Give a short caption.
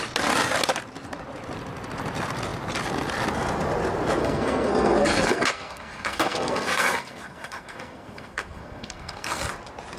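Skateboard wheels rolling on pavement, the noise swelling and fading as the board passes.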